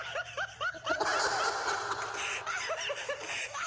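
A man laughing hard, a quick run of short high cries several times a second, over a hissy background noise through the middle.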